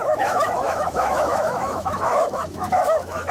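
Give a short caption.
A pack of dogs, mostly Welsh corgis, barking, yipping and whining together without a break, all excited to be let out.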